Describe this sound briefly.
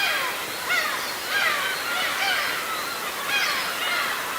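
A large flock of birds calling over one another in a dense, continuous chorus of short rising-and-falling calls.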